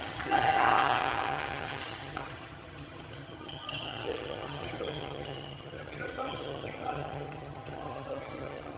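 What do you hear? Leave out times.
A handball being bounced on an indoor sports court.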